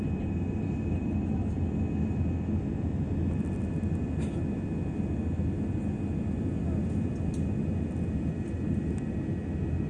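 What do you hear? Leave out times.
Jet airliner's turbofan engines heard from inside the passenger cabin during the climb after takeoff: a steady deep rumble with thin, even whine tones over it.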